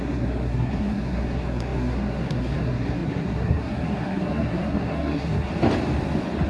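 Bobcat T650 tracked skid steer loader's turbo-diesel engine running steadily as the machine moves and raises its bucket. The engine note changes about halfway through as the lift arms go up under hydraulic load, and there is a brief noisy burst about five and a half seconds in.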